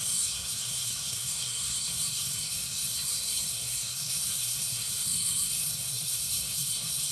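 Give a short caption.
Turbine helicopter running on the ground during engine start-up: a steady, loud jet-like rushing hiss with a thin, high-pitched turbine whine held level throughout.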